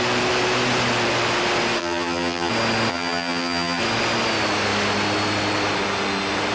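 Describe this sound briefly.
Onboard sound of a Durafly Tundra RC plane: its brushless electric motor and propeller run with a steady hum under a heavy rush of wind over the microphone.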